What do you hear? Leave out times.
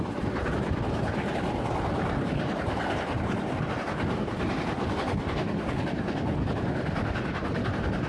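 Two GWR Castle class 4-6-0 steam locomotives double-heading a train and working hard up a steep gradient, heard from an open carriage window: their exhaust over the clatter of the coach wheels on the rails.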